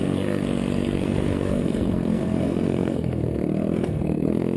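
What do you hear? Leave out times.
Honda Elite 80cc scooter's single-cylinder engine running hard on a dirt track, its revs rising and falling again and again with the throttle, wavering quickly at a couple of points.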